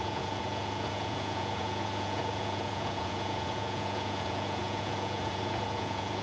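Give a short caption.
A few knocks from the lathe controls.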